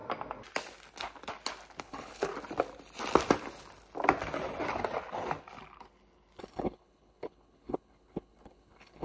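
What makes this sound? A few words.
food packaging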